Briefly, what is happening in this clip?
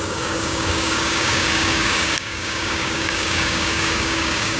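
Railroad ballast sweeper, a rail-mounted maintenance-of-way machine, running as it travels along the track: a steady, noisy drone with a constant low hum.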